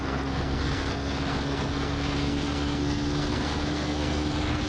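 Motorcycle engine running at a steady cruising pace, its note held nearly constant, over a steady rush of road and wind noise.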